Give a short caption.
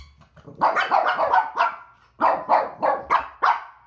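Two Pekingese dogs barking repeatedly in quick groups at a squeaky plush toy, with pauses between the groups.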